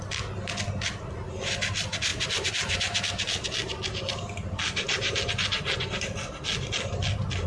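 Quick scraping strokes of a utility-knife (cutter) blade shaving thick, hardened callus skin off a heel. A few single scrapes come first, then two fast runs of about ten strokes a second, with scattered strokes after.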